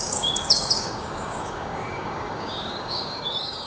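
Small birds chirping in quick high calls about half a second in, with fainter calls near the end, over a steady background hiss that slowly fades.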